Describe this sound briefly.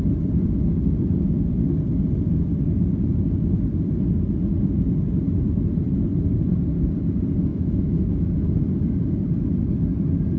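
Boeing 757-300 cabin noise during the takeoff roll, heard inside the cabin: a loud, steady rumble from the engines and from the wheels on the runway.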